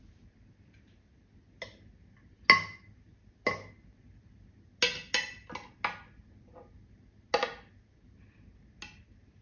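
A long-handled metal utensil clinking against a large glass kombucha jar, about nine sharp clinks at uneven intervals, the loudest about two and a half seconds in.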